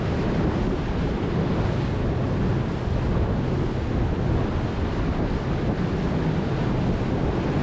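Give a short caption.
Wind buffeting the microphone of a camera aboard a moving boat: a steady, low rushing noise that does not let up.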